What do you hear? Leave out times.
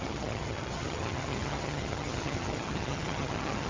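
Steady rush of a fast-flowing river, with uneven low rumbling underneath.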